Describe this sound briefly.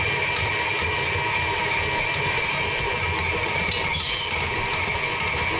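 KitchenAid stand mixer running with its dough hook, kneading a stiff, dry whole-wheat dough.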